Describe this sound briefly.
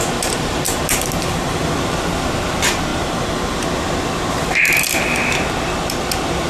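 Metal hand tools and bolts clinking and clicking in short, scattered taps as parts are unbolted from a Honda H22A4 engine.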